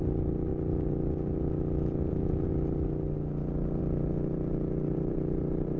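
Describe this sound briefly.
2017 Triumph Street Twin's 900 cc parallel-twin engine, through a Termignoni two-into-one full exhaust, accelerating onto the highway.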